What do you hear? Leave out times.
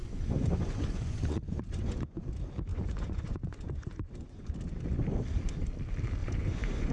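Wind buffeting the microphone during a fast downhill mountain-bike descent, over the steady rumble of knobby tyres rolling on a dirt and gravel trail, with scattered clicks and knocks from the bike rattling over the ground.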